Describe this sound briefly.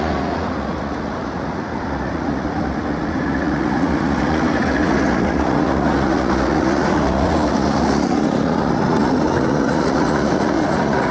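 Trams running past on city street track, a steady rumble of steel wheels on rail from CAF Urbos 3 low-floor trams and an older Ganz articulated tram, mixed with street traffic.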